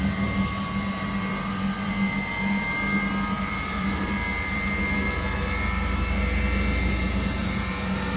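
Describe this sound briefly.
Older Miele front-loading washing machine running mid-cycle: a steady motor hum with a low rumble and a faint whine that drifts slightly in pitch.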